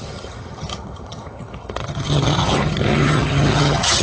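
Fabric rustling and a zipper being pulled, starting about halfway through, with a sharp click near the end.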